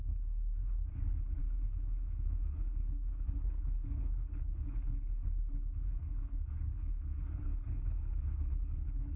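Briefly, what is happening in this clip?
Wind rushing over a wing-mounted camera's microphone as a hang glider flies: a loud, steady low rumble of airflow, with a faint steady hum beneath it.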